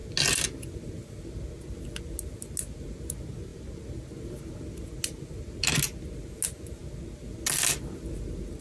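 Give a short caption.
Small plastic Lego bricks being pulled apart by hand, giving irregular sharp clicks and clacks as pieces unsnap and are handled among loose bricks, about seven louder ones among many faint ticks.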